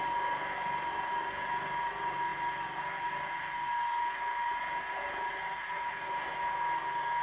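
Milling machine running with a small end mill cutting a pocket into the top of a model steam-engine cylinder block casting: a steady machine whine with a constant high tone.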